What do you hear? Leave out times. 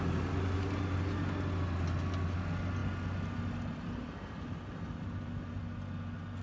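Case IH Maxxum 5150 tractor's six-cylinder diesel engine working steadily under load while pulling a plough through the field.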